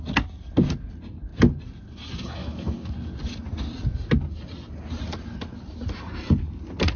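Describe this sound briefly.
Irregular knocks and clunks of wood and hand tools being handled.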